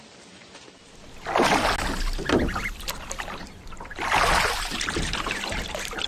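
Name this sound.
duck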